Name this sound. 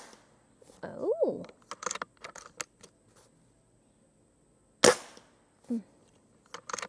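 air rifle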